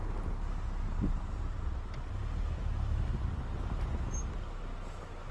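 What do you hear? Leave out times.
2010 Ford Ranger pickup with its 2.3 L four-cylinder engine driving along.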